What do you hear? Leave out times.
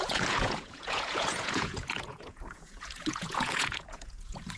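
Sea water slapping and splashing against the hull of a drifting jet ski, in uneven surges.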